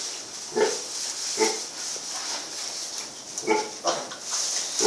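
A sow grunting in short, separate grunts, about five of them, while she roots with her snout in the straw. A faint steady hiss lies underneath.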